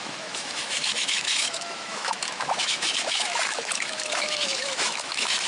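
Water splashing and sloshing in a metal bucket as an English pointer plunges its head in after a live trout. The quick, irregular splashes start about half a second in and keep going.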